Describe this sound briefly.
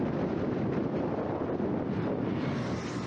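Steady wind and road noise of a car driving at highway speed, with wind buffeting the microphone.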